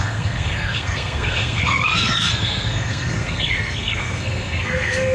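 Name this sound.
bird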